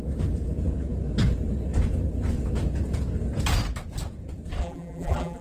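A door banging shut once, sharply, about two-thirds of the way through, with a couple of lighter knocks before and after.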